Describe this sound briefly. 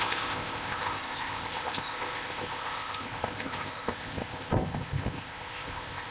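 Shantui bulldozer's diesel engine running, slowly fading.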